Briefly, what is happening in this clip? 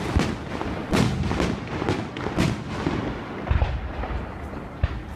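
Aerial fireworks shells bursting in quick succession: a rapid string of sharp bangs, each trailing off in echo.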